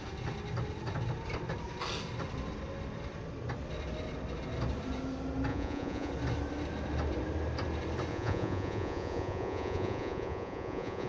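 Seibu 2000 series electric train running, heard from inside the car: a low rumble with a faint motor whine that rises slowly in pitch as the train gathers speed, and scattered clicks from the wheels over the rails.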